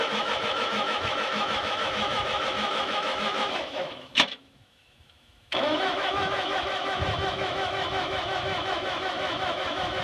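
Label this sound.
tractor engine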